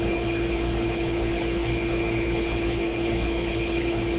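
A steady electrical hum: one constant mid-pitched tone over a low, flickering rumble.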